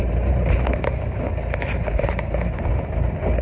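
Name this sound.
jeep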